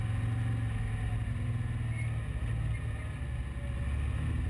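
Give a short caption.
Dune buggy's 1835 cc air-cooled VW flat-four engine running under throttle, its revs rising and falling as the car drives over the dunes.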